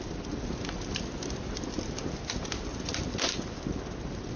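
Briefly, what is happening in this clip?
Fire crackling: irregular sharp pops and snaps over a low, steady hiss, with a few much louder snaps scattered among the small ones.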